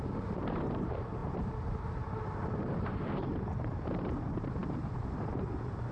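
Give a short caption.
Wind buffeting the microphone of a bike-mounted camera while a fat bike rolls along a paved path, with a steady low rumble from the riding.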